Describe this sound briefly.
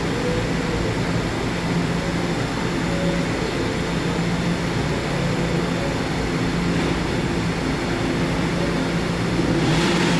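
R211 subway train standing at the platform, its on-board equipment giving a steady hum with a few faint rising whines.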